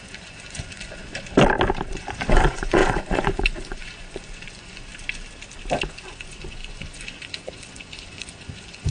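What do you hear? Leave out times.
Underwater ambience heard through a camera's waterproof housing: a faint steady hiss broken by scattered clicks and knocks.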